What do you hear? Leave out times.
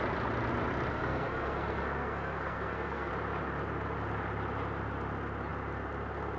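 Steady hum of a motor vehicle engine running.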